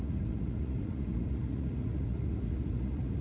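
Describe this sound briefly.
Steady cabin noise of a jet airliner in flight on approach, the engines and airflow heard from a seat over the wing.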